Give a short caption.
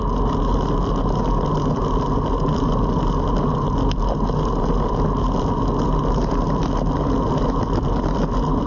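Trek Domane road bike riding along a paved road: steady noise from the tyres rolling on the asphalt and from the wind.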